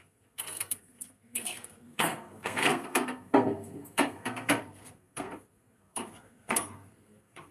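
Metal tongs tapping, clinking and scraping against a flat roti griddle while a roti is turned over a gas flame: a quick, irregular run of sharp knocks and short scrapes.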